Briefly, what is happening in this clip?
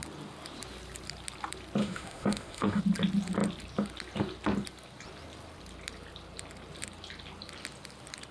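Wet squelching and sticky clicks of gloved hands kneading turkey pieces in an oily marinade in a metal tray.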